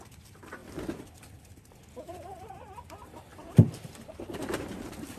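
Free-ranging chickens making soft, warbling calls, with a trilling call about two seconds in and fainter calls around it. A sharp knock comes a little before four seconds.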